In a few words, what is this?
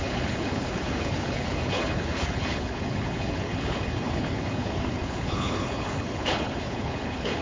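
reversing alarm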